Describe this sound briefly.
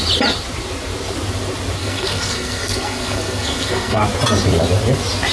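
Scattered light clicks and knocks of a small knife cutting brinjal by hand and of metal kitchen utensils being handled.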